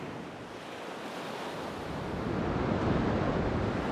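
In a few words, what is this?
rushing noise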